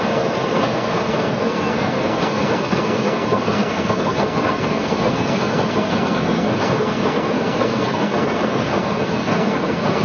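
Climax geared steam locomotive running, heard from inside its cab: a loud, steady clatter of the engine, gearing and wheels on the rails.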